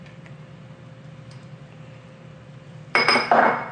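Small glass prep bowl clinking as it is set down, with a brief high ring, a little after three seconds in. Before that there are only a few faint clicks over a steady low hum.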